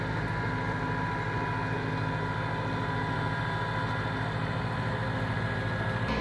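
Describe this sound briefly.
Iseki compact tractor's engine running steadily under load while its front-mounted snow blower chews through and throws snow.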